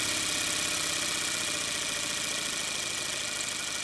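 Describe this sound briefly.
Gasparin G63V12 twelve-cylinder 90° V CO2 model aircraft engine running steadily with its propeller spinning, a dense, even mechanical buzz.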